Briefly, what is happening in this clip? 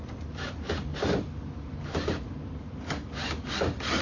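Power drill-driver run in short trigger bursts, backing out the hinge screws of a wooden cabinet door.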